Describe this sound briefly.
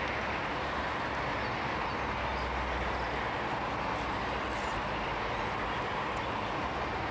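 Steady outdoor background noise: an even hiss with a low rumble underneath, without any distinct bird calls.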